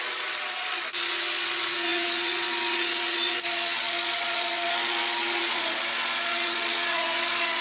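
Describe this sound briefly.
Bosch handheld marble saw (serra mármore) fitted with a toothed wood blade, cutting through a sheet of marine plywood.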